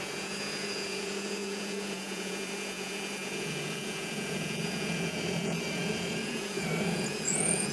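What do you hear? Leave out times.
Table saw cutting through a block of film-faced plywood with its blade tilted 20°.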